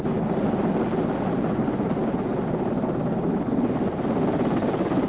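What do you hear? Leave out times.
Sea King search-and-rescue helicopter hovering low overhead, a steady noisy rotor and engine din mixed with wind buffeting the microphone.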